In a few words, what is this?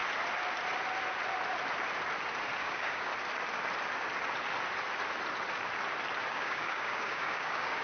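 audience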